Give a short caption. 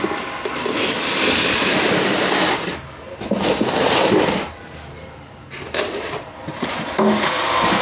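Plastic bubble wrap and cardboard rustling and crinkling as they are handled.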